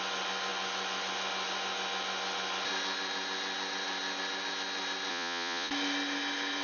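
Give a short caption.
Milling machine running steadily with an end mill cutting into a metal workpiece: a continuous machine hum made of several fixed tones over a noisy hiss, whose mix shifts a few times.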